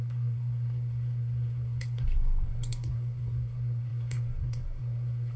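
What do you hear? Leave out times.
Scattered clicks of a computer mouse and keyboard, single and in quick pairs, over a steady low hum.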